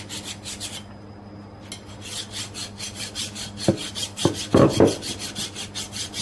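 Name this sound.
fiberglass cloth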